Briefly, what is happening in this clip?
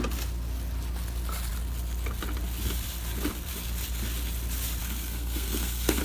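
Handling of a plastic jar and a disposable plastic glove: faint crinkling.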